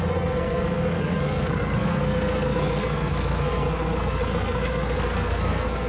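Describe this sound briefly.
An engine idling steadily, a low even rumble with a constant hum over it.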